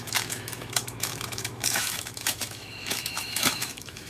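Foil wrapper of a Topps Series 1 baseball card pack crinkling and tearing as it is peeled open by hand: a dense run of crackles.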